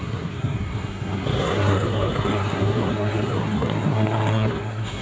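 A vehicle engine running close by: a steady drone that swells about one and a half seconds in and then holds.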